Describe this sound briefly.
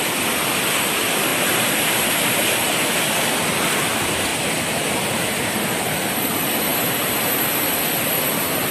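Steady rushing of water from a waterfall and river, an even noise with no breaks.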